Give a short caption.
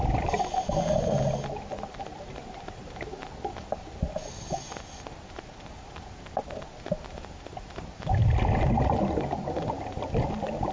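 Underwater, a scuba diver's exhaled bubbles rumble and gurgle past the camera in long bursts, with short hisses of the regulator on each inhalation between them.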